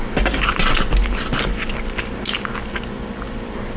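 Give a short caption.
Close-miked chewing of a mouthful of steak and cheese sub on a soft sub roll, with many short, sharp wet mouth clicks scattered throughout.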